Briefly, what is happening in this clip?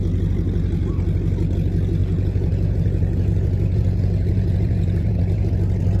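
A steady low-pitched engine hum that holds the same pitch and level throughout.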